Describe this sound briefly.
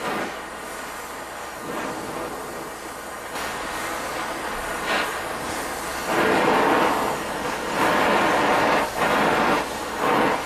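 Oxy-acetylene torch flame hissing as it heats a steel pry-bar blank red-hot to melt silver solder under a Tantung tip.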